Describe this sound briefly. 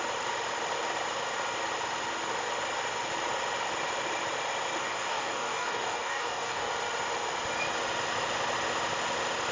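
Metal lathe running steadily while a boring bar cuts inside a 3-inch round collar, boring out the last of the hole to slip over a 2-inch shaft. A steady machining hiss with several constant whine tones over it.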